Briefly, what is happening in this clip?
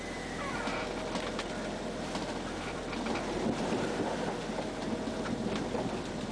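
Wind and rushing sea noise aboard a sailing yacht under way in rough water. Over it, the electric drive of a wheel autopilot whines on and off several times as it works the wheel to hold course.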